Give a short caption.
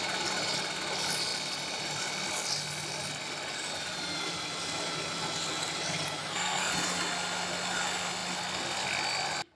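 Electric drill running steadily, spinning the threaded screw of an old watchmaker's vise in its chuck while sandpaper is held against the threads.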